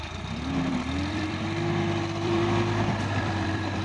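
Sonalika DI-50 RX tractor's diesel engine revving up under load as the tractor pulls out of deep mud and up a bank. The engine note rises about half a second in and then holds at a high, steady pitch.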